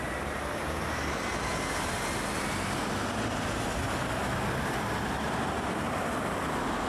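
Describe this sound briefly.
Road traffic.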